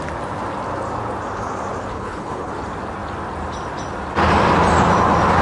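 Steady rushing of water from a small stream and waterfall. It jumps suddenly louder about four seconds in and then holds steady.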